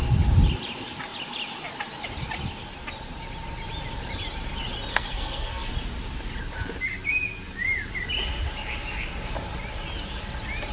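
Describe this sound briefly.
Several wild birds singing and calling in short chirps and whistles, over low rumbling bursts.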